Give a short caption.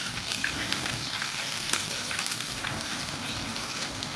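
Fish frying in hot soybean oil in an aluminium wok.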